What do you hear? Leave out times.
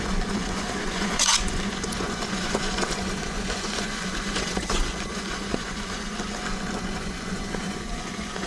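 Commander electric unicycle being ridden on a dirt trail: a faint hub-motor whine that wavers with speed over the steady rumble of the tyre on dirt and gravel.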